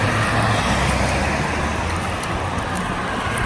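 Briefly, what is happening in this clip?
Road traffic noise: a steady low rumble and tyre hiss from cars on the road.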